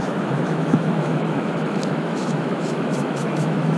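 Steady rushing noise of wind and surf on an open beach, with a faint steady low hum underneath and a few light scratchy ticks in the second half.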